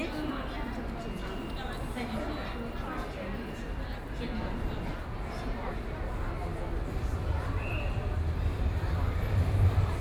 Zhongshan Park Station, Shanghai - walking into Station
From the mall to the subway station, Train stops, Voice message broadcasting station, Trains traveling through, Binaural recording, Zoom H6+ Soundman OKM II
Putuo, Shanghai, China, 23 November 2013